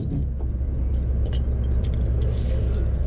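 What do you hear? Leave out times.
A vehicle engine idling steadily under glass bottles and metal cans clinking and rattling as they are handled and sorted, with a few brief murmurs of a voice.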